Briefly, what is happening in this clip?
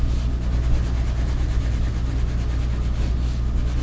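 Pencil shading on drawing paper: faint, continuous rubbing strokes of graphite over the sheet, with a few light taps, over a low steady electrical hum.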